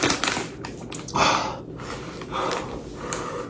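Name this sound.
plastic packet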